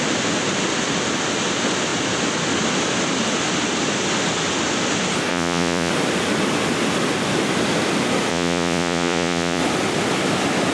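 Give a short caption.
Steady rushing of a whitewater river.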